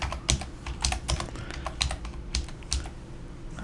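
Computer keyboard typing: a run of about a dozen quick, irregularly spaced keystrokes as a short phrase is typed.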